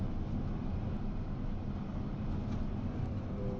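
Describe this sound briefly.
Heavy farm machinery running steadily: a continuous engine drone with a dense low rumble that holds level throughout.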